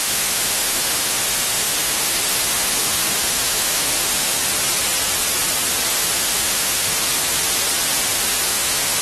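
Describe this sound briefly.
Loud, steady static hiss, brightest in the treble, with no change at all.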